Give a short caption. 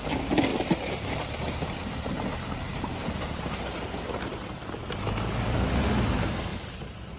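Jeep Wrangler engines running as the SUVs drive through a frozen creek.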